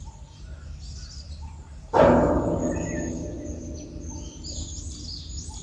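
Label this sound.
bird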